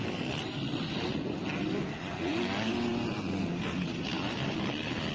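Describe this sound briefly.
Several motocross dirt bikes' engines revving up and down as they ride the track, their pitch rising and falling.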